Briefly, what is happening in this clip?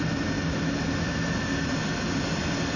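Steady mechanical hum and hiss with a faint high whine, the running of the electric robot and the workshop around it.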